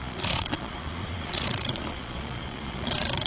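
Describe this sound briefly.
Hand ratchet wrench clicking in three short bursts, one on each back-swing between strokes, as it tightens a lag bolt down through a roof-mount flashing foot.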